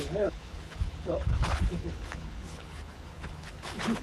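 A man's voice in short bursts at the very start and again about a second in, over gusts of wind buffeting the microphone. There are two short sharp sounds in the middle.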